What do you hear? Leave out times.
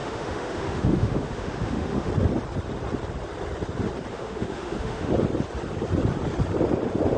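Steady rush of a waterfall splashing onto a rocky creek bed.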